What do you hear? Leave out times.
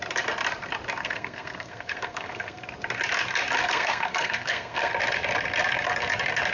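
Straw being worked around in a plastic tumbler of coffee.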